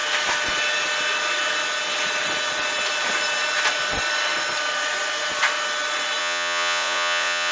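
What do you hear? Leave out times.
Container crane machinery running: a steady mechanical whine of several even tones over a hiss, with faint clicks and knocks now and then.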